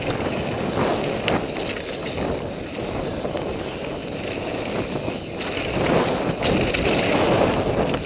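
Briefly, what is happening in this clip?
NS Bikes Soda mountain bike descending a dirt flow trail at speed: tyres running over dirt, with rattles and clicks from the bike.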